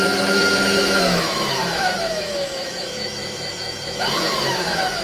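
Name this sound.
milling machine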